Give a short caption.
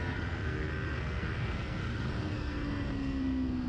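2020 Kawasaki Ninja 400's parallel-twin engine running through a string of bends, its revs repeatedly climbing on the throttle and winding down under engine braking. A steady low wind rumble runs underneath.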